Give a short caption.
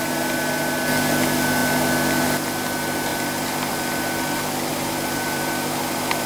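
Steady hum and hiss from a running 1950s valve television receiver, a Minerva FS 43, between dialogue of the programme it is playing.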